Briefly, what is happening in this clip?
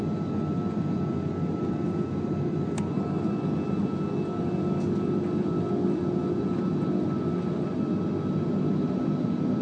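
Cabin noise of an Airbus A340-600 climbing after takeoff: the steady rumble of its four jet engines and the rushing air, with a faint steady whine.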